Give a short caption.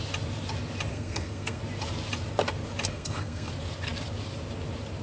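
Turn-signal/hazard flasher ticking from the cluster in a repeated tick-tock, over the steady low hum of the pickup's engine idling.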